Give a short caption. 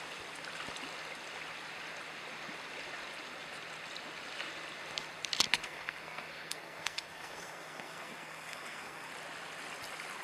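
Steady rushing noise like running stream water.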